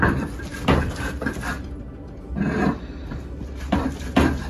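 Herbs and garlic being ground between a hand-held stone and a flat stone slab, stone scraping on stone. A few sharp knocks come near the start and again near the end as the stone is rocked forward, with a longer scraping rub in between.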